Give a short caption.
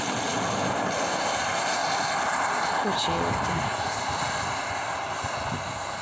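Tesla Model Y Performance driving on a wet road.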